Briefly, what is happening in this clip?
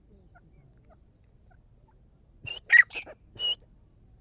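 Grey francolin calling.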